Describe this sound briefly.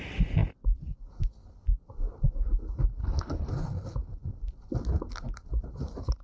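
Wind buffeting the camera microphone in irregular low thumps during a tropical-storm strong-wind walk in the rain.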